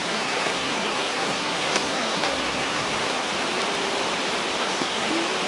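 Heavy rain falling, a steady, even hiss.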